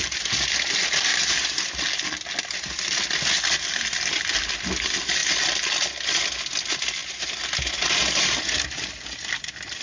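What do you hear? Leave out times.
Paper and plastic packaging being unwrapped by hand, crinkling, rustling and tearing.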